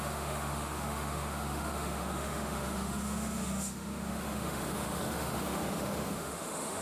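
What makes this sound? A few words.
truck engine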